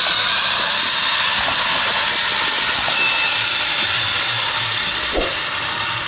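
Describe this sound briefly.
Small electric drive motor and gearbox of a homemade RC model tractor whirring steadily as it pulls a leveling blade through sand, with a few faint clicks.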